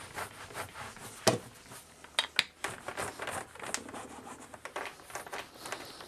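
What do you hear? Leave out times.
Small hand roller pressed hard and rolled back and forth over glue-wet fabric on wooden tambour slats: a scratchy rubbing broken by irregular light clicks and ticks.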